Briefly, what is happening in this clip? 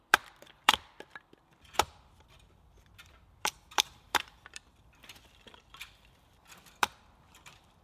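Hatchet splitting kindling on a wooden chopping block.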